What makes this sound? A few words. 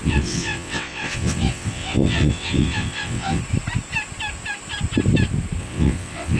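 albatross chick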